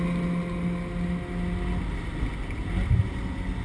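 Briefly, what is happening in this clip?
Chumpcar race car's engine heard from inside the stripped cockpit at racing speed, with road and wind noise.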